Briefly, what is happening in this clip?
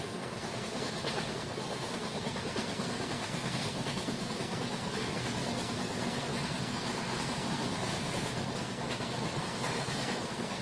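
LHB passenger coach running at speed, heard from an open window: a loud, steady rumble and rush of wheels on the rails, with the knock of flat wheels.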